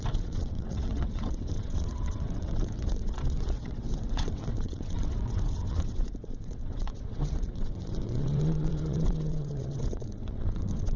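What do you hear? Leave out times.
Car engine and tyre noise heard from inside the cabin while the car is driven along a coned track.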